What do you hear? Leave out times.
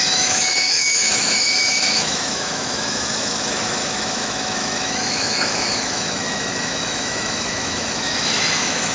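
Electric motors and rotors of a small Silverlit toy RC helicopter in flight, giving a high whine whose pitch rises and falls as the throttle changes.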